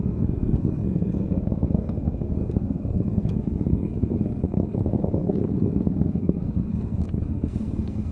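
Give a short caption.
Distant rumble of a SpaceX Falcon 9's first-stage engines after liftoff: a loud, steady, deep roar with scattered crackles through it.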